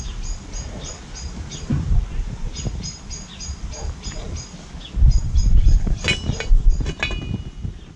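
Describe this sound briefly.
Birdsong: a bird sings short high notes repeated in quick runs, over a low, uneven rumble.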